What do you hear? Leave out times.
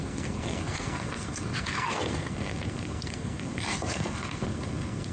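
Pages of a photo book being turned by hand.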